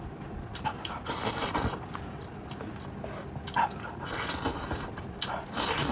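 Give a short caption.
Close-miked eating of a cooked sheep's head: irregular wet chewing, sucking and smacking as meat is bitten and pulled off the bones, with tearing of meat by hand.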